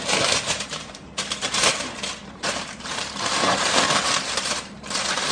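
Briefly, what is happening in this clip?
Aluminium foil being crumpled and folded tight around a whole fish.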